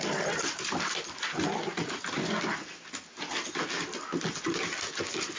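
Dogs play-fighting: dog vocal sounds mixed with scuffling and clicking of paws on wooden deck boards.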